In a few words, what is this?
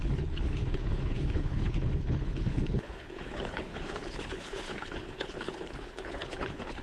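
wind noise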